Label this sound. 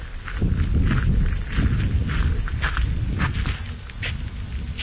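footsteps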